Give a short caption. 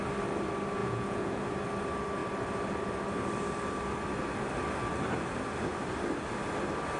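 Interior of a 213 series electric motor car running at a steady speed: a steady hum from the traction motors and gearing, holding one pitch, over the continuous rumble of wheels on rail.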